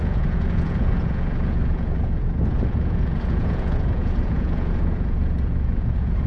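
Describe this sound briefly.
A four-wheel-drive vehicle driving along a rough sandy dirt track, heard from inside the cab: a steady engine drone with tyre and body rumble.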